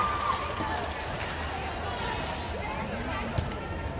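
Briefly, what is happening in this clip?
Volleyball play: the ball struck and bouncing, with players' shouts and calls.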